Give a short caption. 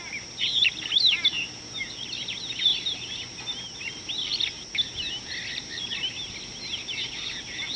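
Many small birds chirping and twittering in quick, overlapping calls, over a steady high-pitched insect drone.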